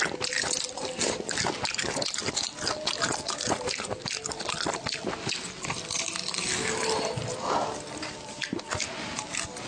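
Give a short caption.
Close-miked eating sounds of spicy snails in their shells: wet biting and chewing with many quick sharp clicks throughout.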